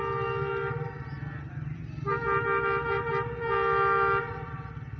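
Diesel locomotive's multi-tone air horn sounding three blasts, the first on its own and the last two close together, as the train approaches, over a steady low rumble.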